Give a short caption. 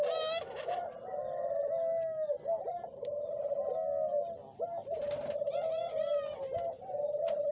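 A flock of captive Barbary doves cooing without pause, many coos overlapping.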